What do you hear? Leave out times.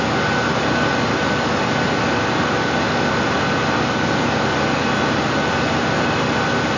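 Steady machine noise from running laboratory equipment: an even whooshing hum with a constant high whine held through.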